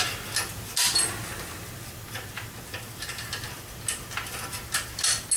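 Sharp metallic clicks and ticks as a cylinder hone is handled in the bore of a Ford four-cylinder engine block. The loudest click comes about half a second in, and a few lighter ones follow near the end. The hone's drill is not running.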